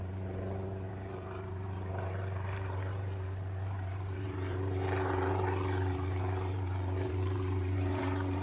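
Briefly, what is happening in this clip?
Single-engine Cessna light plane climbing out after takeoff, its engine and propeller drone growing steadily louder as it comes overhead, the pitch sliding slowly.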